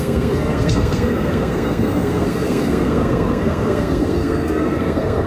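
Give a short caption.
Amtrak passenger cars rolling past over a road crossing: a steady rumble of steel wheels on the rails.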